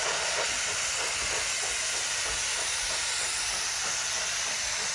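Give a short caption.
Model Union Pacific steam locomotive's sound system giving a steady hiss of steam while the train runs on the layout track, the cars rolling past close by.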